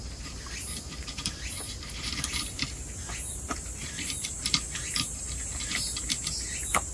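A cat chewing food from a dish: faint, irregular small clicks and crunches. A faint high pulse recurs about once a second behind them.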